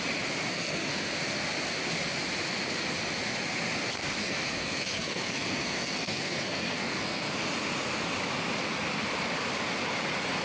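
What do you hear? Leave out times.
Rocky gorge stream rushing over stones and small cascades, a steady even rush of water.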